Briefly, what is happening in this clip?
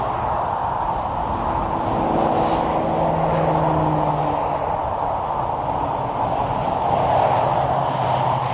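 Highway traffic passing, with cars and semi trucks making a steady tyre roar. Under it is the drone of heavy-truck diesel engines.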